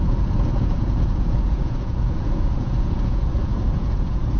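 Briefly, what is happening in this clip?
Car driving on a wet highway, heard from inside the cabin: a steady rush of tyre and road noise with the engine's low drone, and two brief clicks.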